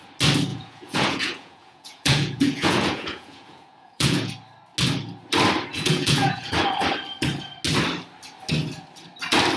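Basketballs shot at an arcade-style home basketball hoop game: a series of sharp thumps and bangs as balls strike the backboard, rim and return ramp, one every second or two at uneven intervals.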